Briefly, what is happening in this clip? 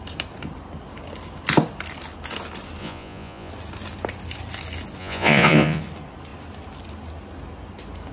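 Packaging of a boxed laptop being handled and unpacked: scattered taps and knocks on cardboard, with paper and plastic rustling.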